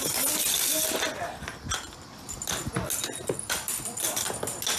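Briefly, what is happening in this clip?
A cat's paws and claws scrabbling and thumping on a hardwood floor as it chases and pounces on a string toy: quick, irregular taps and knocks.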